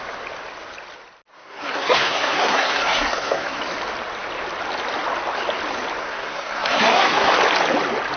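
Fast-flowing river water rushing and gurgling over a shallow riffle. The sound drops out briefly a little under one and a half seconds in, then comes back louder, with another louder surge about six and a half seconds in.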